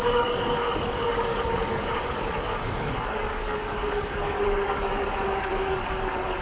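Touring bicycle rolling on asphalt: its tyres give a steady whine that slowly falls in pitch as the bike slows. Wind rumble on the microphone runs underneath.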